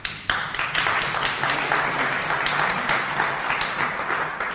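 Audience applauding: a few scattered claps swell into full applause about half a second in, then die away near the end.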